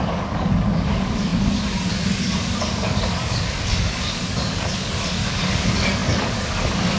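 Steam train pulling away: a low rumble from the wagons on the rails, with a hiss of steam building and growing louder.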